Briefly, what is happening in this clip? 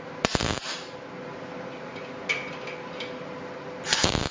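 MIG welder tack-welding steel angle bar.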